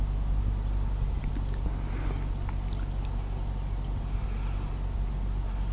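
Steady low hum of a running motor, with a few faint high chirps and clicks about one and a half to two and a half seconds in.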